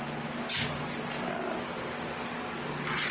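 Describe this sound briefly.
Light metallic clicking and rattling of small hardware.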